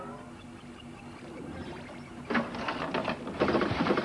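Pinball machine in play: a fast, dense clattering from its mechanism starts about two and a half seconds in, after a rising sweep of tones fades out at the start.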